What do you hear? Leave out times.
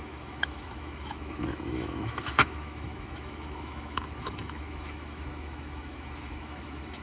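Sparse small clicks and taps of hands working a plastic bottle and the foil seal over its mouth, pierced with a knife tip.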